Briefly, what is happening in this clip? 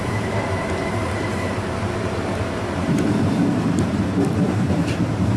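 Electric train running along the track, heard from inside the driver's cab.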